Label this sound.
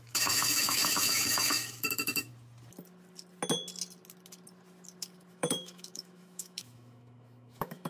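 pouring water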